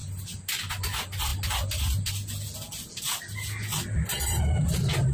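Scraping and rubbing at dirt and termite tracks on the concrete floor under a kitchen counter: a run of short, irregular strokes.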